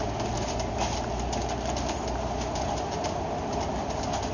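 Citybus bus heard from on board while driving: a steady engine and road drone with frequent rattling clicks from the bus body.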